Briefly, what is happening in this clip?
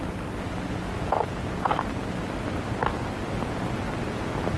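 Pressure flaking of a stone point: a pointed flaker pressed against the edge snaps off small flakes, giving short, sharp clicks at irregular intervals, some in quick pairs.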